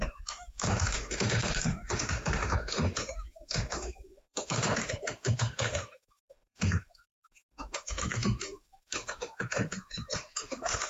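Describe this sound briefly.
Typing on a computer keyboard in several quick bursts with short pauses between them, as user names and passwords are keyed into setup fields.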